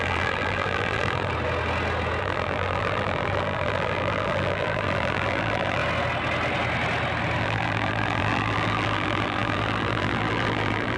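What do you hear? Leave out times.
Diesel engines of a Swaraj 855 tractor and a JCB backhoe loader running hard together as the backhoe's bucket pushes a fully loaded trolley that the tractor is pulling.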